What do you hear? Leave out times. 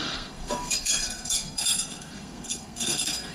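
Irregular light metallic clicks and clinks as a metal bicycle chainring, torn off its crank, is turned over and handled in the hands.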